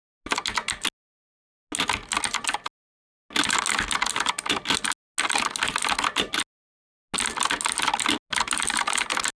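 Keyboard typing: seven runs of rapid key clicks, each about a second long, with silence between them.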